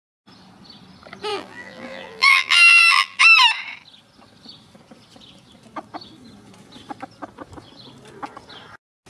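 A rooster crowing once, a loud cock-a-doodle-doo about two seconds in that ends on a falling note. Hens cluck softly with short calls afterwards.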